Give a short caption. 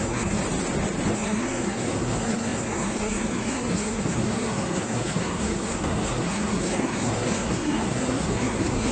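Rapier weaving loom running: a loud, steady, dense mechanical clatter that blurs into a continuous din.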